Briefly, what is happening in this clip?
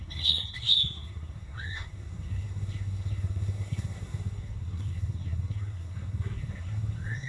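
Caged laughingthrush (khướu đầu bạc) singing.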